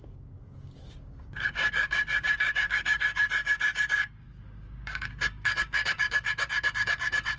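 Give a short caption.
Fast back-and-forth strokes of a hand file on the metal case of a Honda P28 ECU, enlarging a cutout in its edge, each stroke with a high metallic ring. A rotary cutting tool stops just as it begins.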